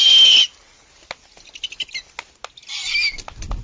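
A large owl, held in the hand, gives a loud harsh hiss about half a second long, then a few faint sharp clicks and a second, softer raspy hiss about three seconds in. Near the end there is a low rustle of its wings being spread and flapped.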